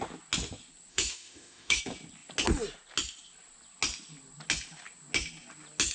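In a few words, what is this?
chopping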